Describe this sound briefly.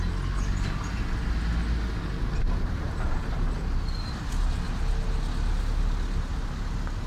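Truck and car engines running with a steady low rumble of road traffic.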